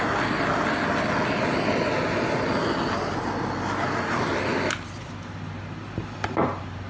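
Handheld butane torch flame hissing steadily as it is played over wet acrylic pour paint, then shut off about five seconds in with a click. Shortly after come a few small knocks, the last one sharp.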